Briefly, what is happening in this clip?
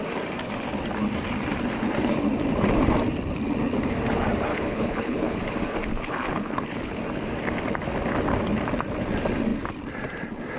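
Giant Trance E+3 electric mountain bike being ridden down a trail.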